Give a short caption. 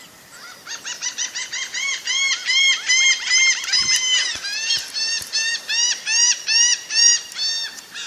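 Laughing gulls calling.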